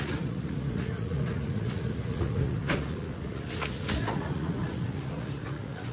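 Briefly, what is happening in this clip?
Busy fast-food kitchen ambience: a steady low rumble of equipment, with a few sharp clicks and taps from handling at the sandwich counter.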